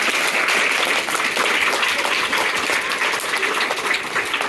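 A group of children applauding, many hands clapping together steadily.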